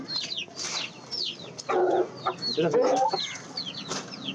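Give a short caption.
Chickens in a coop.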